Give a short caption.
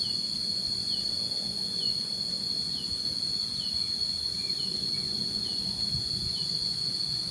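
Steady high-pitched drone of insects.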